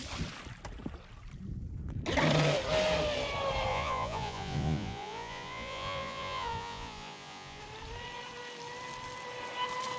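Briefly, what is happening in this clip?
Pro Boat Sonicwake 36 RC speedboat with a Lepard 4074 1800 kV brushless motor.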